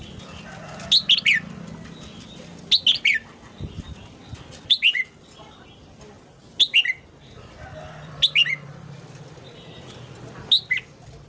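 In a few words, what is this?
bulbul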